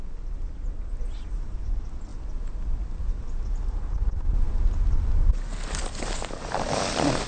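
Wind buffeting the microphone outdoors: a steady low rumble, with a louder rushing hiss over the last two seconds.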